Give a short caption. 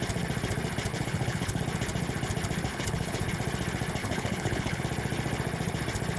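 Small gasoline engine of a Frontier OS23 portable band sawmill idling steadily, not cutting.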